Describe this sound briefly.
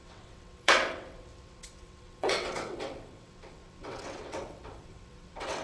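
Four short metallic knocks and rattles as a loose front fender on a Chevy square-body K5 Blazer is shifted into line and its top mounting bolt is worked with a ratchet.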